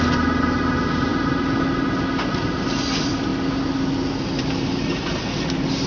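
Engine of a tracked log-processing machine running steadily under working load while its boom and processing head move, with a steady drone throughout.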